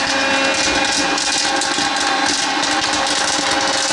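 Ringling Brothers cannon-shaped hot-air popcorn popper running: its fan motor gives a steady hum with a blowing hiss, and scattered light pops and ticks come from kernels popping and being blown out of the chute.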